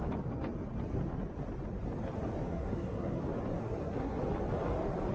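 Steady rush of wind and road noise from a moving car, with wind buffeting the camera's microphone.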